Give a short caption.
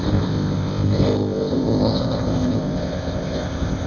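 Dodge Viper V10 engine running as the car pulls away.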